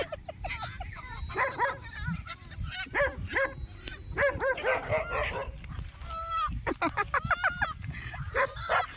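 Dog barking and yipping repeatedly in short calls, with a quick run of calls near the end.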